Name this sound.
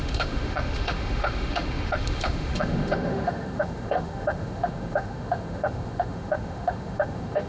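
indicator ticker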